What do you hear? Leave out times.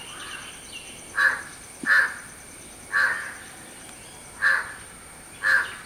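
Crows cawing.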